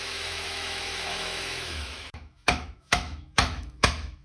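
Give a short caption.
Electric jigsaw running steadily, cutting the cleaver's handle.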